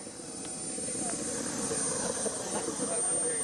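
Model jet turbine in an RC BAE Hawk running on its first test run: a steady rushing noise with a thin high whine over it, loud enough to need earplugs. It grows louder over the first couple of seconds, then holds steady.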